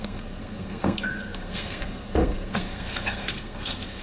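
Pot of liquid simmering faintly on the stove, with two light knocks, the louder about two seconds in.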